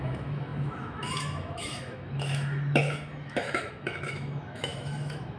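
Metal spoon scraping and clinking against a pot while scooping cooked sago batter: several short scrapes, with one sharp clink about three seconds in.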